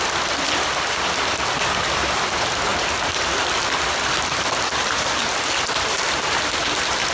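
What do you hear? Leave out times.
Steady rushing of a fast-flowing, shallow creek over rock ledges and riffles, with a few light clicks.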